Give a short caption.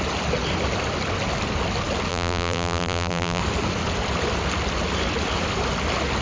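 Small woodland river flowing gently: a soft, steady rush of water with no other distinct sounds.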